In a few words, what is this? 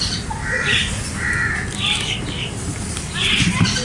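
cockatiel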